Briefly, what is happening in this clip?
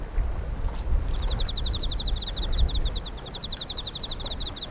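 Night insects trilling.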